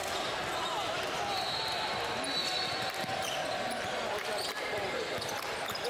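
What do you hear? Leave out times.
Basketballs being dribbled on a hardwood gym floor amid the chatter of players and spectators, echoing in a large hall, with short high squeaks now and then.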